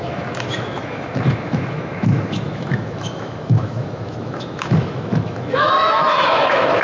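Table tennis rally: the ball clicks off paddles and the table about once a second. About five and a half seconds in, the knocks give way to voices shouting and cheering, louder than the rally.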